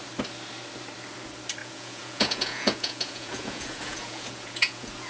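Scattered light clicks and taps of small tools being handled at a soldering bench, over a faint steady hum.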